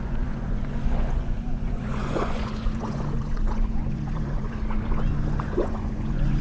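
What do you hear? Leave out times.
Wind on the microphone over small waves lapping at the shoreline, with a steady low hum underneath and faint crunching footsteps on shelly sand.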